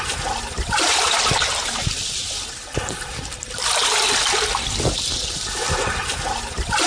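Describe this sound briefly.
Small ripples of shallow seawater washing up onto a sandy beach.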